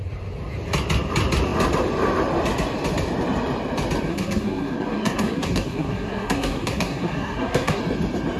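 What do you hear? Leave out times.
Passenger train passing over a level crossing.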